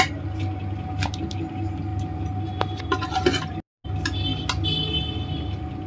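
A metal spoon clinking and scraping against the pressure cooker and then a plate as the keema curry is ladled out: one sharp clink right at the start, then scattered lighter clinks and scrapes.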